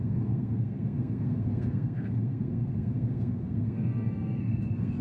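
Steady low roar inside the cabin of an Airbus A330 airliner on descent: engine and airflow noise.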